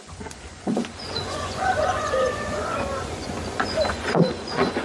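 A rooster crows with one drawn-out call of about two seconds, while small birds chirp high above it. A few sharp knocks follow near the end.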